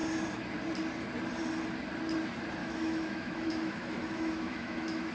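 Metal shaper running, its ram stroking back and forth as the tool cuts a 45-degree angle along a cast iron straight edge. A steady machine hum rises and falls with each stroke, and a sharp click comes about every one and a half seconds.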